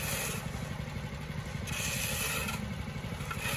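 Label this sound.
shovel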